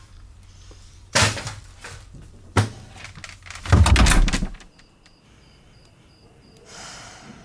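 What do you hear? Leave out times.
Refrigerator humming steadily with its door open, two short sharp knocks.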